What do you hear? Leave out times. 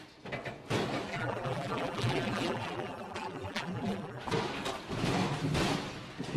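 A tower crane toppling over.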